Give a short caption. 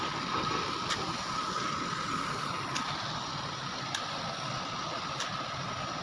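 Machinery running steadily at the site.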